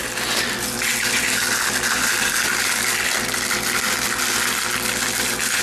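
Plastic wrapping crinkling and rustling as it is pulled off a small stainless steel bar jigger, a dense irregular crackle of fine clicks that runs on for several seconds.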